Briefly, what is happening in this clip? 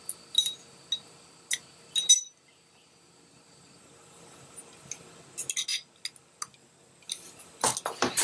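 Small metallic clicks and clinks of a hex nut driver and the nut against a steel pistol slide as a front sight is screwed on and tightened.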